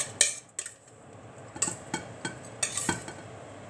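Utensil scraping and knocking against a stainless steel pot as a moist minced-meat salad is emptied onto a plate, in a string of short scrapes and clinks.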